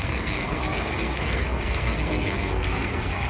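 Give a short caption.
Steady trickle of water running into a garden pond.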